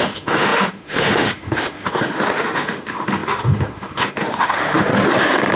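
Scissors cutting the packing tape on a cardboard shipping box, with the box scraping and rustling as it is handled and turned, in a run of irregular scrapes and rustles.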